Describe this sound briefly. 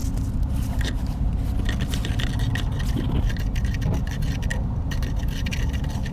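Wooden spoon stirring a dry potassium nitrate and sugar mixture in a stainless steel pot, with repeated gritty scraping and light clicks against the metal over a steady low rumble.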